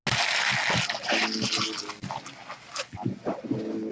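Rustling and handling noise, loud for about the first two seconds and then dying down to softer, scattered rustles.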